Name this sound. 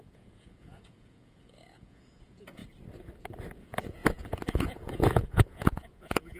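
camera handling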